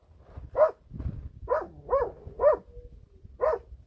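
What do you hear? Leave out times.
A dog barking over and over.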